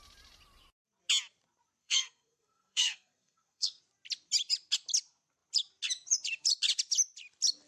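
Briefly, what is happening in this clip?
Long-tailed shrike (cendet) calling. First comes a short run of quick trilled notes over a noisy background that cuts off abruptly.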